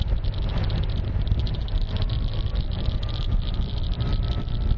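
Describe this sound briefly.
Steady wind noise and engine noise from a moving maxi-scooter, as picked up by a suction-mounted action camera whose microphone is taped over. A strange clicking from the tape runs through it.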